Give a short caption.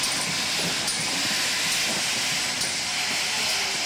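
GWR 2884-class 2-8-0 steam locomotive No. 3822 moving slowly past tender-first, giving off a loud, steady hiss of steam.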